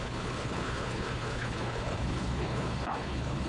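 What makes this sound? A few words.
wok sizzle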